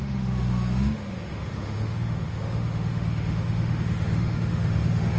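Diesel engine of a pro stock pulling truck running at the start line, revved briefly about half a second in, then settling into a steady drone that grows gradually louder.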